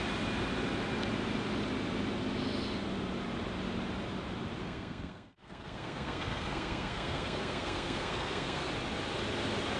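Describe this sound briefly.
A sports cruiser passing at planing speed: wind buffeting the microphone over a steady rush of water and wake, with a faint low drone from its Yanmar four-cylinder turbo diesel.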